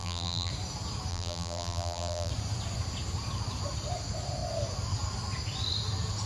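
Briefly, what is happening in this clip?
Birds calling in the trees.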